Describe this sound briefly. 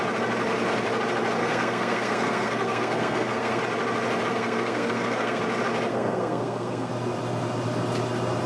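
Giddings & Lewis mill running under power feed: a steady mechanical hum with several held tones.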